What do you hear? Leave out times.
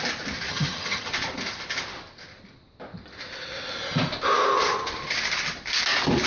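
Plastic clicking and clacking of 3x3 speed cubes being turned and scrambled by hand, in irregular quick runs, with a voice now and then making sounds without clear words.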